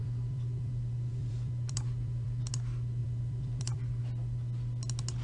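Computer mouse clicking a handful of times, some clicks in quick pairs and a short run of them near the end, over a steady low hum.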